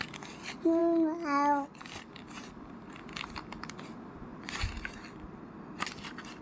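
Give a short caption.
Stiff paper flash card scraping and rustling against the slot of a toy talking card reader, in many short scratchy strokes and clicks.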